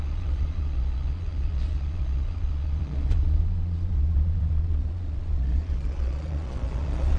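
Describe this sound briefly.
Motor vehicle engine and city traffic sound.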